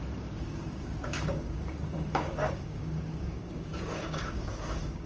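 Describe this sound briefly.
A silicone spatula stirring chicken in an aluminium pot, knocking and scraping against the pot's sides a handful of times over a steady low hum.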